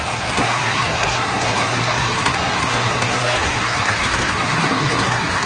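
Model train of Penn Central diesel units and passenger cars running past on the layout track, a steady even noise, with faint voices talking in the background.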